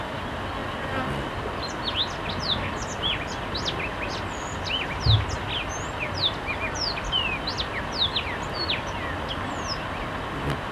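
Birds chirping in a rapid string of short, sharp notes from about one and a half seconds in until near the end, over the steady low hum of honeybees from nearby hives. A soft low thump comes about halfway through.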